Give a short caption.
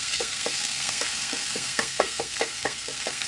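Red curry paste frying in hot oil in an aluminium wok, sizzling steadily.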